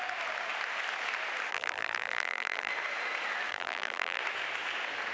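Crowd applauding steadily at the end of a round of a Muay Thai bout.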